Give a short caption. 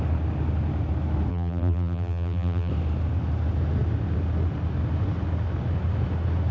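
Motor scooter ridden along a road, its engine running with wind rush over the microphone.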